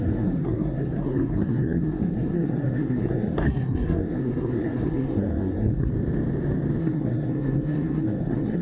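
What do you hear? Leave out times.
Mash Cafe 400 single-cylinder motorcycle engine running while being ridden, heard from the rider's position. The engine note steps up and down several times as the rider shifts and changes speed.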